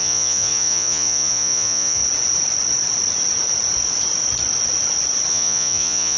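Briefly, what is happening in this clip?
Insects shrilling in one steady, unbroken high-pitched drone.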